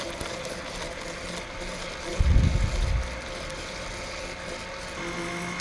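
Countertop blender motor running steadily, blending mango, yogurt, milk and ice cubes. A loud low thump comes about two and a half seconds in, and the motor cuts off near the end.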